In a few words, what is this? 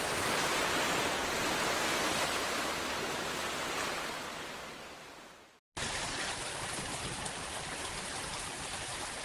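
ocean waves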